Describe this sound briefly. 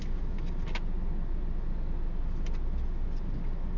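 Steady low rumble of a car driving: engine and road noise.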